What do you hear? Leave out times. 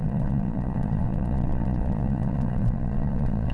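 Steady low rumble of wind on a moving bicycle camera's microphone, mixed with road traffic.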